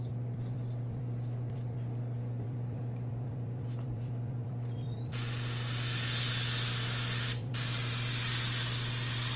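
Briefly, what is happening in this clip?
Airbrush spraying white paint through a stencil.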